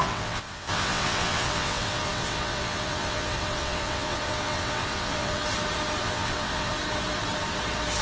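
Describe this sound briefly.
Steady running noise of biscuit production-line machinery, with a constant whine. A few brief clunks come through.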